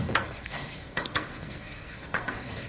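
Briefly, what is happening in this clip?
Chalk writing on a blackboard: faint, irregular taps and short scrapes as the chalk strokes out words.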